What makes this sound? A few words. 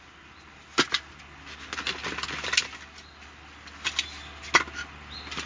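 rustling and handling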